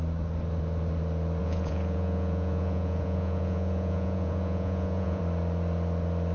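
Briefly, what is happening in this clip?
Heard from inside the cabin, a tuned, big-turbo Mitsubishi Lancer Evolution X GSR's turbocharged four-cylinder engine drones at a steady speed while cruising.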